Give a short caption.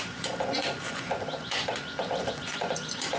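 Small metallic clicks and scrapes of a flat screwdriver prying at a C-clip on a drum-brake shoe lever held in vice grips.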